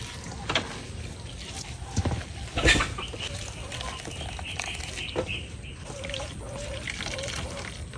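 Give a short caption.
A few light knocks.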